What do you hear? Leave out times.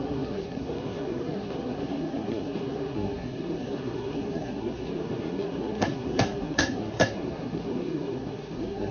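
Blacksmith's hand hammer striking a red-hot steel tomahawk head on an anvil, with a ringing note on each blow.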